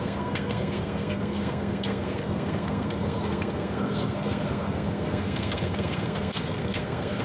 Almeirim, on the train to Porto - ticket inspection
ticket inspector going along the carriage, clipping tickets, talking to some of the passengers, announcing incoming station. train stops for a brief moment at the station.